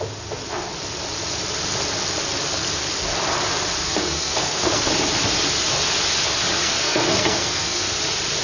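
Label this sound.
frying pan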